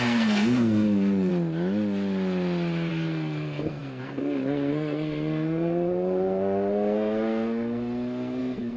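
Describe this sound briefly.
Race car's engine revving hard and falling back again and again as it accelerates and brakes through a slalom course.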